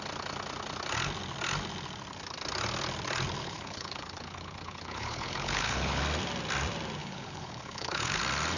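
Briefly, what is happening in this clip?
Iseki 8020 compact tractor's diesel engine idling steadily.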